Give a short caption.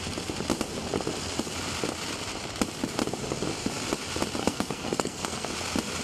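Fireworks display.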